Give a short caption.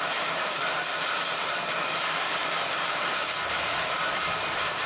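Thunderstorm: steady rain falling throughout.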